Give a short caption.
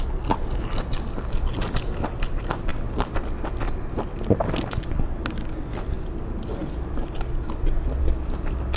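Close-miked eating: a person biting into and chewing soft, spicy food slices pulled off bamboo skewers, with many irregular wet clicks and smacks of mouth and teeth.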